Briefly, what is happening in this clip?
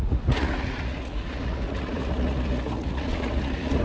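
Mountain bike riding heard from an onboard camera.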